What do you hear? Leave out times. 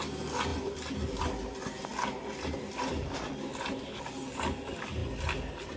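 A cow being milked by hand.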